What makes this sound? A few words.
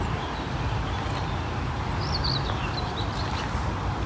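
bird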